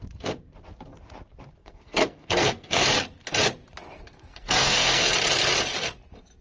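Bosch cordless impact driver with a socket hammering on an exhaust bracket bolt to loosen it: four short bursts, then one longer burst of about a second and a half near the end.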